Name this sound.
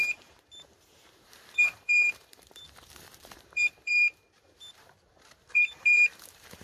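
beeper collar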